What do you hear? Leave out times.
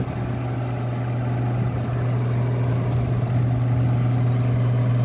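An engine running steadily at idle, a constant low hum that does not change.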